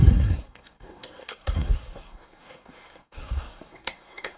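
Metal clinks and clicks of a socket bar with a length of pipe slipped over it for leverage, being worked on tight nuts on a tractor gearbox housing, with three dull low thuds, the loudest at the very start.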